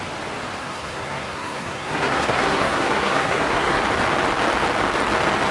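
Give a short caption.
Steady rain falling.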